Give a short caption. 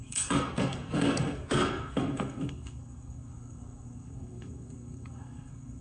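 Hand tools working a wire terminal for a relay connector.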